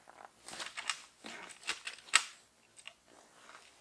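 Several light clicks and taps at irregular intervals, the sharpest a little past halfway.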